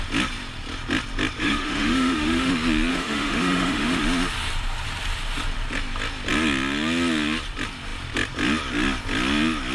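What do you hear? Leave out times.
2014 Honda CRF450's single-cylinder four-stroke engine revving up and falling back again and again as the throttle is opened and closed on a dirt motocross track, with steady wind rush on the helmet-mounted camera.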